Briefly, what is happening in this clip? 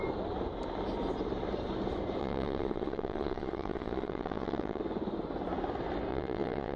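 A formation of military helicopters flying overhead, their rotors and engines making a steady, dense rumble that holds at an even level throughout.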